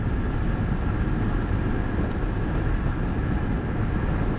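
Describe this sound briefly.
Honda Titan 125 ES motorcycle's single-cylinder four-stroke engine running steadily at cruising speed, with wind noise on the microphone.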